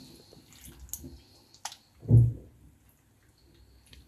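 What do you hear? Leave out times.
Water splashing in a bowl and hands swishing wheat grains as the wheat is rinsed under cold tap water, starting a moment in, with scattered clicks and drips.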